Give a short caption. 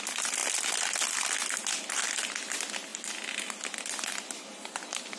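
Clear plastic wrapper crinkling as hands work it open around a squishy foam toy.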